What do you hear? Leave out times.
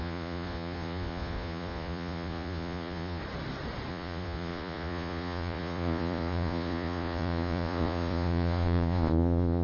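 Storm noise.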